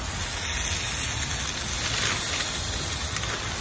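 Barbecue smoker's wood fire giving a faint, steady hiss and soft crackle.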